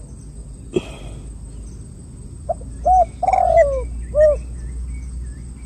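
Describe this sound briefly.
Spotted doves (tekukur) cooing.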